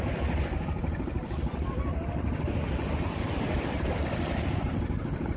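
Small waves washing onto a sandy beach, with wind buffeting the microphone as a steady low rumble.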